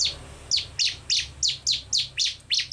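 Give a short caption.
Bar-winged prinia (ciblek) singing.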